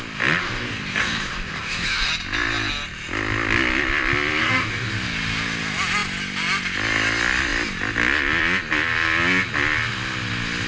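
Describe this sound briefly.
Motocross bike engines revving, their pitch rising and falling over and over as they accelerate and shut off, with more than one engine at a time.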